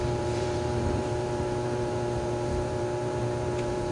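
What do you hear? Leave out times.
Steady electrical hum made of several fixed tones.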